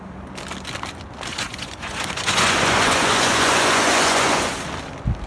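Plastic tarp rustling and crinkling. Scattered crackles build into a loud, steady rustle for about two seconds, followed by a few dull thumps.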